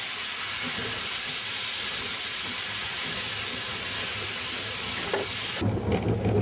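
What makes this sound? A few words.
steam locomotive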